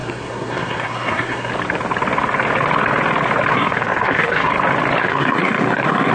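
Motorboat engine running, faint at first and growing louder from about one and a half seconds in to a steady drone.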